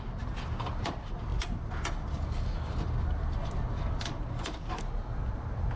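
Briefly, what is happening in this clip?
Clicks, taps and rustles of a wire being pushed and routed by gloved hands in a pickup's engine bay.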